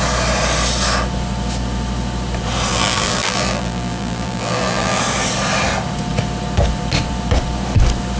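Pencil lead scratching across sketchbook paper in several short stretches as circles are drawn by hand. Near the end come a handful of dull knocks.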